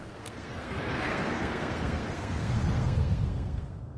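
A rushing, wind-like noise swells up over about three seconds, with a deep rumble near its peak, then fades.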